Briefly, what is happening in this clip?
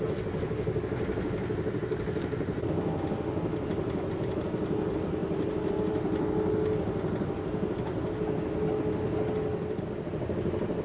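Inside an Amtrak Hiawatha passenger coach running at speed: a steady rumble of the wheels on the track.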